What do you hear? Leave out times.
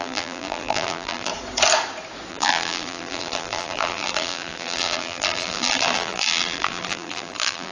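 Irregular metallic clicks, knocks and clinks of a cross-head screwdriver and cable connectors against the control unit and the stainless steel pot of an FJ 15 mini pasteurizer, as the cables are pulled off and the bolts unscrewed.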